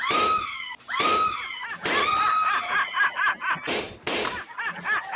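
Balloons popping in a series of sharp bangs, about six in all, most followed by a high scream. From about halfway through, a fast, high repeated cry runs under the bangs.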